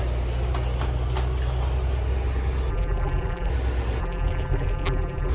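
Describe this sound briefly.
Kubota U55-4 mini excavator's diesel engine running steadily, with occasional short knocks and clanks.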